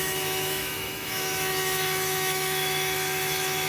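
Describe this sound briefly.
Spindle moulder (wood shaper) running with a steady whine while a board is fed by hand along its fence past the cutter, which shapes the board's edge. The sound dips briefly a few times.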